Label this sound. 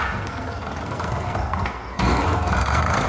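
scooter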